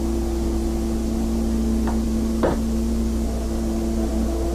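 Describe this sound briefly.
A steel punch being knocked into red-hot iron to make an eye: two short knocks.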